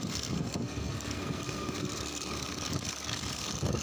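Motorcycle engine running steadily while riding along at a constant speed, with wind noise on the microphone.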